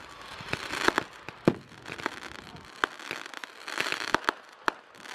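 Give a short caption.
Consumer retail fireworks going off.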